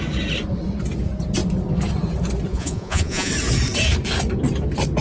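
Spinning reel's drag ratcheting in uneven clicking bursts, with a longer run a little past halfway, as a hooked green bonito (false albacore) pulls line against a light rod.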